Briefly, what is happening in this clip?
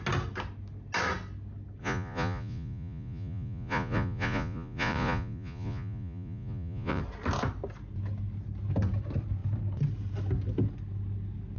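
Groceries and plastic food containers being set onto fridge shelves: a series of sharp knocks and clicks.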